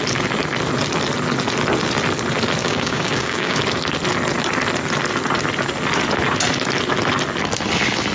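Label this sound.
boiling sauce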